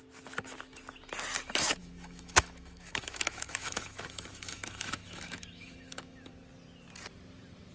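Resealable pouch being opened and handled, crinkling and rustling with sharp clicks. The loudest click comes about two and a half seconds in. A faint steady low hum runs underneath.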